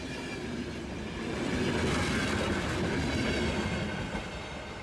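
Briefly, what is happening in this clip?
Multi-tone air horn of a GM (EMD) diesel locomotive.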